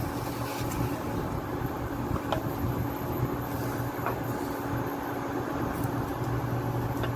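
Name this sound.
pouring liquid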